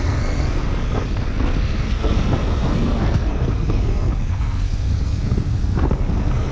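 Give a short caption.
Riding a sport motorcycle at about 35 mph: wind buffeting the microphone over the steady rumble of the engine.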